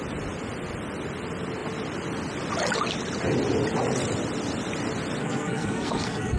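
Gale-force wind buffeting the microphone over the steady rush of river water, with a few louder rustles and knocks about two and a half seconds in and again near the end.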